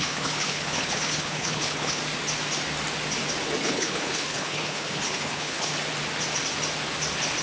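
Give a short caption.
Steady rain falling through the foliage of trees.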